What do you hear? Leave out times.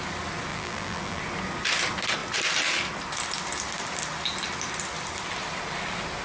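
Oil sizzling steadily as potato balls shallow-fry in a pan.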